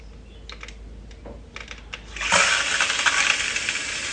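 A few faint clicks, then about halfway through a toilet bidet's water jet starts spraying with a steady hiss.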